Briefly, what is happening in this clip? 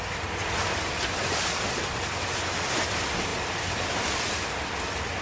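Wind buffeting the microphone over open sea, with the wash of sea water and a steady low rumble underneath.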